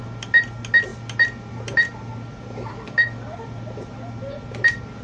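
ATM keypad beeping at each key press as a withdrawal amount is keyed in: six short high beeps, four in quick succession and then two more spaced out, over a steady low hum.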